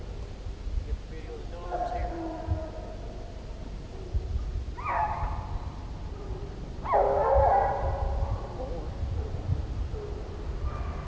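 Bear hounds baying faintly as they come up on the bear's track: a few separate drawn-out calls a couple of seconds apart, the longest lasting about a second.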